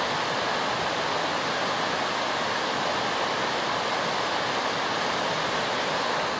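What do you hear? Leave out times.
Steady rush of the James River's rapids in flood, brown whitewater pouring over and around drowned rocks and trees.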